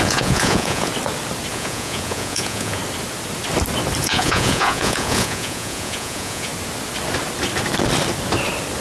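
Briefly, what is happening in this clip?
Light, irregular clicks and taps of makeup items being handled.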